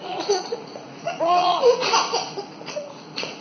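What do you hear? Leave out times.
Seven-month-old twin babies laughing at each other in several short bursts of giggles.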